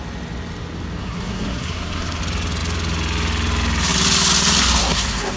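Two small motorbikes coming up the slushy street, their engine hum growing louder as they approach, with a loud rushing hiss as they pass close about three and a half to four and a half seconds in.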